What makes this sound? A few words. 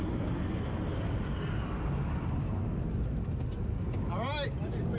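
airfield ambience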